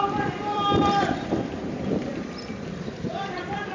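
Several drawn-out shouts and calls from men in the street over the low, steady running of an armoured vehicle's engine, with one loud thump about a second in.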